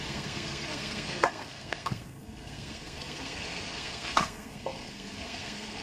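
Oil sizzling steadily with fish frying in it, with a few sharp clinks of a metal spatula against a metal bowl of fish; the loudest clinks come near one and a half seconds in and near four and a half seconds in.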